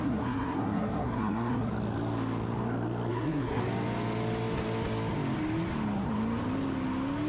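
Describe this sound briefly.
Turbocharged Chevrolet Silverado drift truck's engine revving up and down over and over at high revs while drifting, with tires skidding.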